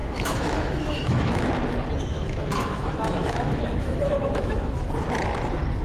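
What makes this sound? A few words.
squash ball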